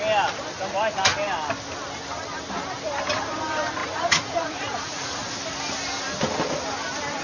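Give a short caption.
Meat cutlets frying on a flat-top griddle, sizzling steadily, with scattered sharp clicks and scrapes of metal tongs turning the pieces.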